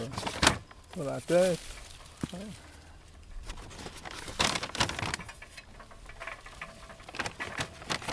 Espace culturel Assens, Apfelernte - Assens, Espace culturel, Apfelernte
Espace culturel Assens, Apfelernte an sehr sehr altem Baum
Assens, Switzerland, 2 October 2011, ~14:00